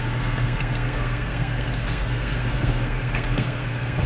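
High-speed 6500 RPM cooling fan of a Bitaxe SupraHex Bitcoin miner running steadily: an even whir with a low hum beneath it.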